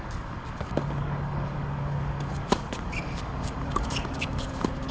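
Tennis ball bouncing a few times on a hard court, about a second apart, with shoes scuffing on the court surface.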